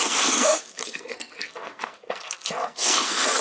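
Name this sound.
slurping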